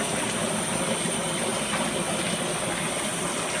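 Steady rush of a kitchen faucet running hot water into a pot of dry ice, with the dry ice bubbling in the water as it sublimates.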